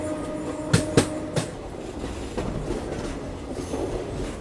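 Passenger train coach running on the line, heard from on board: a steady rumble of the wheels on the rails, with a quick pair of clacks over a rail joint about a second in and another just after.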